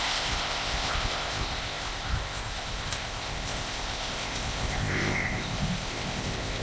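Concrete mixer truck's diesel engine running steadily as the truck discharges, with the rushing hiss of wet concrete sliding down the discharge chute.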